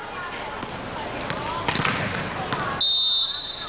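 Indoor volleyball arena crowd noise with two sharp knocks, then one short, steady blast of the referee's whistle about three seconds in, signalling the next serve.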